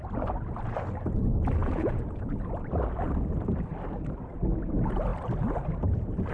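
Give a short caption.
Rough sea heard from inside a boat's cabin: water sloshing and slapping against the hull in irregular surges over a constant low rumble.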